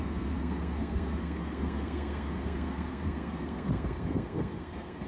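A Metro-North push-pull train standing at the platform gives a steady low engine rumble. A couple of low thumps come about three and a half and four seconds in.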